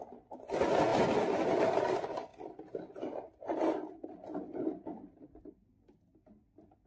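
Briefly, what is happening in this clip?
Marbles rattling and rolling inside a clear plastic bottle toy car as it is handled and tipped, in several loud bursts with scattered clicks between them.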